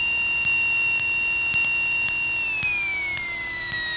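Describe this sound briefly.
Steady high-pitched electrical whine of several tones at once in a Cessna 152's headset intercom audio, typical of alternator whine.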